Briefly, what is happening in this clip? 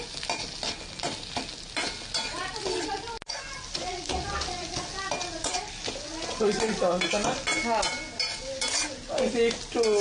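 A spatula scraping and tapping against a karai (a wok-like pan), over and over, as a thick mash of hilsa fish, onion, garlic and green chilli is stirred and pressed into bharta. Under it the mixture sizzles steadily as it fries.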